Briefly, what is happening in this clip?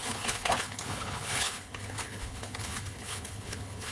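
Baking paper crinkling and rustling as a plastic dough scraper and hands press and scrape a crumbly cheese-and-egg dough across it on a baking tray, in irregular short strokes.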